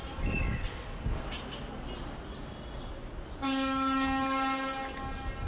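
A horn sounding: a brief toot right at the start, then one long steady note of nearly two seconds about three and a half seconds in. Low thumps sit underneath.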